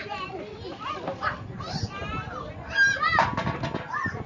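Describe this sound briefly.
Young children's high-pitched voices, calling out and squealing as they play, overlapping in short bursts.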